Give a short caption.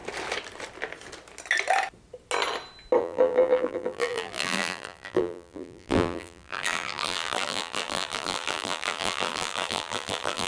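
Large ice cubes clinking as they go into a metal cocktail shaker.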